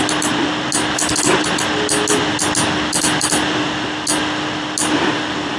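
Computer mouse and keyboard clicking irregularly, several clicks a second at first, then only one about every second, over a faint steady hum.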